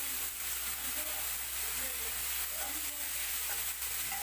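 Onions and ginger-garlic paste sizzling in hot oil in a non-stick frying pan, stirred with a metal spoon that scrapes and taps against the pan now and then. The paste is being fried until its raw smell is gone.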